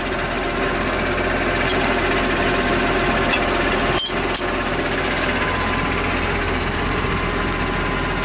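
Tractor's diesel engine idling at close range, a steady, even running sound, cutting out for an instant about three and a half seconds in.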